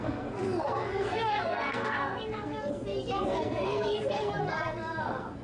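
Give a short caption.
A crowd of children talking and calling out at once, many overlapping young voices.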